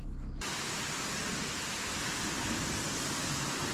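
A high-pressure washer jet cuts in about half a second in, after a low hum, and sprays with a steady, even hiss.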